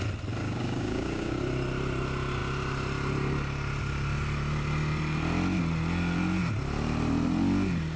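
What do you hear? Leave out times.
Honda 400 sport quad's single-cylinder four-stroke engine running at a steady trail pace.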